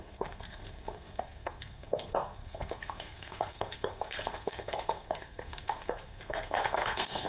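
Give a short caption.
Wooden spatula beating choux pastry dough in a glass bowl.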